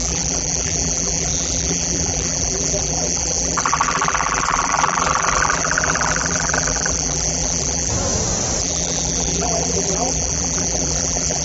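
Steady high-pitched chorus of crickets and other insects. About three and a half seconds in, a louder rapid buzzing trill cuts in for roughly three seconds, then stops.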